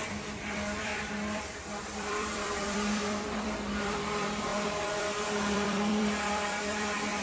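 A machine running steadily, a constant low hum with a few overtones over a light hiss.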